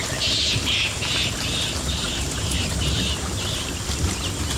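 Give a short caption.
Forest ambience with animal calls.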